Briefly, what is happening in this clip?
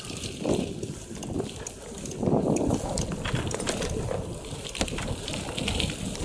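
Bicycle ridden along a rough dirt forest trail: tyres rolling over the ground with many small clicks and rattles, under a heavy low rumble of wind on the microphone.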